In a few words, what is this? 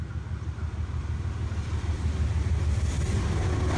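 train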